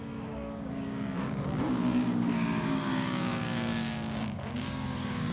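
Racing motorcycle engines revving hard under acceleration, the pitch climbing steadily, dipping sharply about four and a half seconds in, then climbing again.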